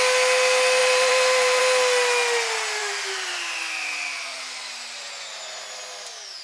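INGCO mini die grinder (handheld rotary tool) motor whining steadily at top speed. About two seconds in, the whine starts sliding down in pitch and fades as the motor winds down, dying away near the end.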